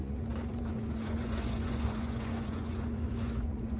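Paper sandwich wrapper rustling and crinkling as it is handled, from about half a second in until shortly before the end, over a steady low hum.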